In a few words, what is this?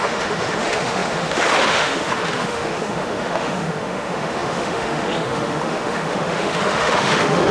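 running water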